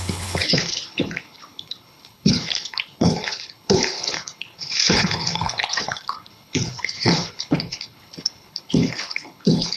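Loquat pulp mixed with sugar, lemon juice and cinnamon being stirred, heard as a series of short, faint wet squelches at an uneven pace.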